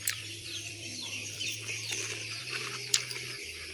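Garden ambience with faint birds chirping, over a steady low hum, with two light clicks, one near the start and one about three seconds in.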